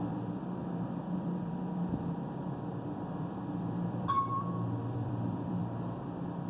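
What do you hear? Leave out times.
Otis Series 1 elevator running: a steady low hum.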